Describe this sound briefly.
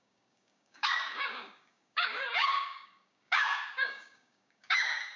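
Löwchen puppy barking about a dozen times, sharp high yaps singly and in pairs with short pauses between. These are play barks, aimed at a cat the puppy is trying to get to play.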